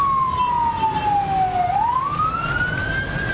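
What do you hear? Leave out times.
Emergency vehicle sirens.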